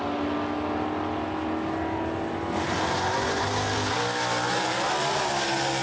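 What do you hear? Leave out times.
Drag-racing muscle-car V8s under full throttle down the strip, engine pitch climbing through the gears and fading as the car pulls away.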